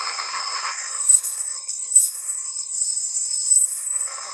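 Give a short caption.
LESU MCL8 1/14 RC hydraulic wheel loader working, its electric hydraulic pump whining steadily as the lift arm raises and the bucket tilts.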